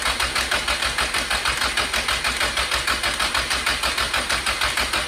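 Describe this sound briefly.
A Nissan SR-series inline-four is turned over on its starter motor with the ignition disabled, so it cranks without firing.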